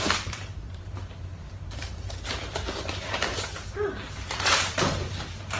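Crinkling and rustling of a silver insulated plastic mailer bag as it is pulled off a fleece hoodie and tossed aside, with paper rustling; the rustle comes in irregular bursts, loudest near the start and again near the end.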